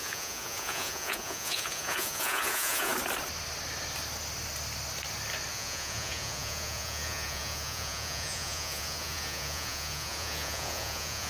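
Rustling and a few sharp clicks of clothing and gear being moved inside a fabric hunting blind, loudest about two and a half seconds in. From about three and a half seconds in there is only a steady low hum with a thin steady high drone above it.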